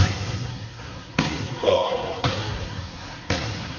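A volleyball being struck during a foot volleyball rally: four sharp thuds about a second apart, with a short shout between them.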